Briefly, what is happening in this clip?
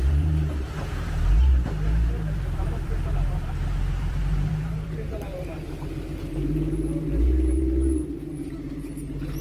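Jeep Cherokee XJ engine running low and steady as it crawls through a deep muddy rut.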